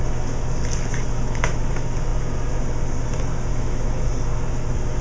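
A steady low hum, with a few small clicks and light rustling as hands fasten the snaps of a Santa suit and handle its fabric, the clearest click a little over a second in.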